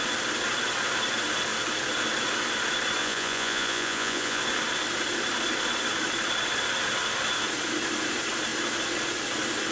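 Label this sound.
metal lathe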